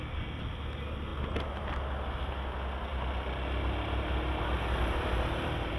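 Motorcycle running steadily under way, its engine's low note under road noise. Two brief clicks come about one and a half seconds in.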